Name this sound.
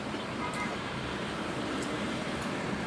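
background noise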